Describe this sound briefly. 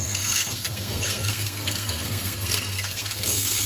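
Automatic screw assembly machine running: a steady low hum with repeated clicks and clatter from its indexing table and actuators, and a few short hisses.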